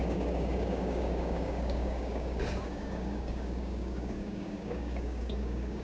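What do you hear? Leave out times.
Train running on the rails.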